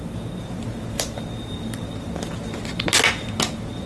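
Trading cards being handled and set down on a table, heard as a few sharp clicks and taps. There is a single click about a second in and the loudest cluster of clicks about three seconds in.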